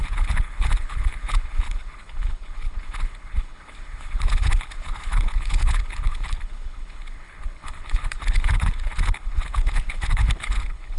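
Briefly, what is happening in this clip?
Mountain bike ridden fast down a bumpy dirt singletrack: wind buffets the microphone with a low rumble, over constant rattling and knocks from the bike on the rough trail.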